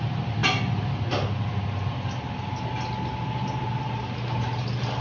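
Water pouring in a thin stream from a plastic pitcher into an empty stainless steel cooking pot, splashing steadily as the pot fills.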